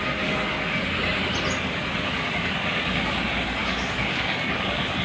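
Steady background noise with no clear rhythm, and three short, faint high chirps spread across it.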